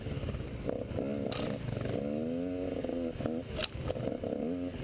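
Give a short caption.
KTM 150 XC two-stroke single-cylinder dirt bike engine heard from the rider's helmet, revving up and down through the throttle as it climbs and winds along a trail, with several sharp knocks from the bike over rough ground.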